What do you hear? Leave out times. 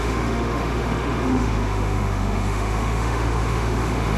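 Caterpillar hydraulic excavator's diesel engine running steadily as the machine digs its bucket into soil and brush, a continuous low engine drone.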